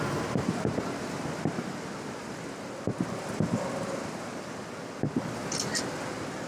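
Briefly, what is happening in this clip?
Aerial fireworks shells bursting about two miles away. About a dozen dull booms come at irregular intervals, several in quick twos and threes, with a faint hiss between them.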